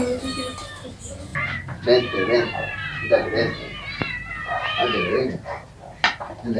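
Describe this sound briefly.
Several house cats meowing over and over, overlapping drawn-out calls that rise and fall in pitch, as they crowd around a food dish being set down for them.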